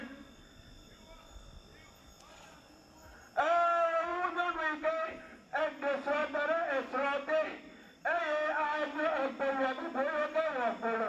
Unnamed Road, Kpando, Ghana - Church of ARS
Church of ARS in Kpando
14 August, ~18:00